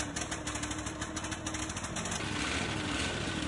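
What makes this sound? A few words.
small engine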